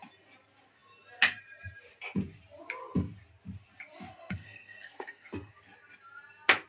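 Wooden rolling pin rolling and knocking on a wooden board as dough is rolled out: a handful of short, soft knocks, the loudest about one and a half seconds in and again near the end.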